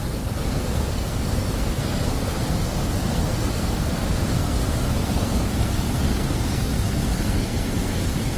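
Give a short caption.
Large waterfall: heavy river water pouring over rock ledges, a loud, steady rush of water.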